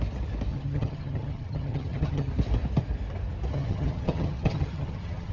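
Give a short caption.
Passenger coaches of an excursion train rolling past.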